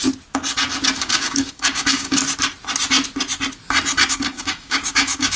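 Scratch-off lottery ticket being scratched with a round scraper: quick, repeated rasping strokes across the card's coating, about five a second, with a couple of brief pauses.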